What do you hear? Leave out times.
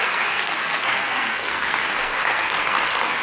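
Concert-hall audience applauding steadily, a dense even clapping.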